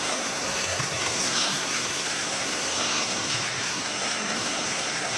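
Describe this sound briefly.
OO gauge model trains running on the layout: a steady high hiss of small motors and wheels on track.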